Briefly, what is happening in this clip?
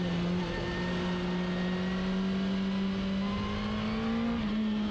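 2002 Suzuki GSX-R1000's inline-four engine running under load while riding, its note climbing as the throttle opens and easing off into corners, again and again. Several times the pitch drops suddenly at an upshift. A steady rush of wind and road noise runs under it.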